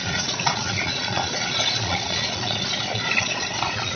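Small tilapia pieces frying in oil in a wok: a steady, even sizzle.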